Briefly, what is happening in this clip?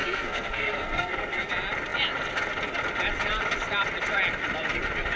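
Old John Deere tractor's engine running steadily while the tractor drives across a hayfield, heard from the driver's seat.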